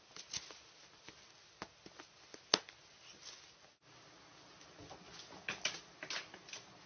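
Light rustling and small clicks of a kitten scuffling in a fleece blanket, with one sharp click about two and a half seconds in. After an abrupt cut, a cat's paws patter and claws click on a wooden floor as it runs and leaps.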